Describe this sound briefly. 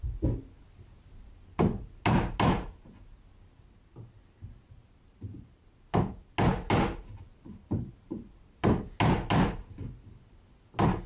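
Claw hammer striking a wood chisel, chopping a row of cuts into the edge of a pine door.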